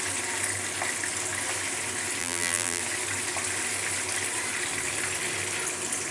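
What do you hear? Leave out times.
Chicken pieces sizzling steadily in hot oil in a kadai, with a few light knocks of a wooden spoon as they are turned. The chicken has been fried to a reddish golden brown.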